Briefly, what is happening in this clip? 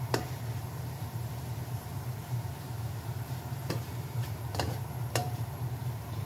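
Papaya leaves stir-frying in a wok.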